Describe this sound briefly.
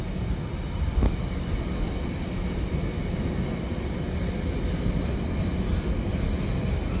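Loaded intermodal container wagons of a freight train rolling past: a steady rumble of steel wheels on rail.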